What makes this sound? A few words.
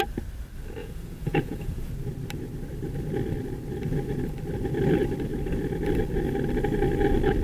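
bicycle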